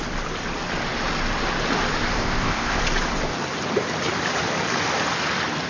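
Ocean surf washing onto a beach: an even hiss of breaking waves.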